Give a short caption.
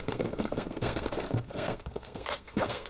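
A cardboard box being handled and its lid opened, with irregular scrapes and clicks.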